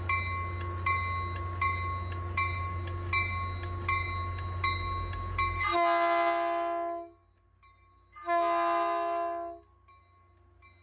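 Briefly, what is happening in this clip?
Caltrain commuter train departing.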